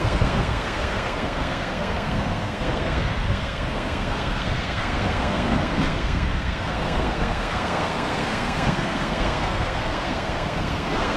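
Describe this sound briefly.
Ocean surf washing up the beach, with wind buffeting the microphone.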